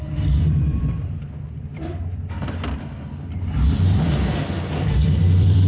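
Engine of a 2005 2500 HD pickup plow truck, heard from inside the cab, revving up and easing off: it swells about half a second in and again for the last couple of seconds. A few short clicks sound in the quieter stretch between.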